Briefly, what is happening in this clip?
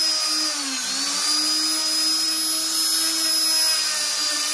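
Endico electric plunge router running at high speed, its bit cutting grooves into wood.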